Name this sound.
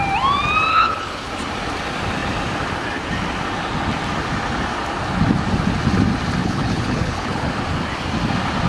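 traffic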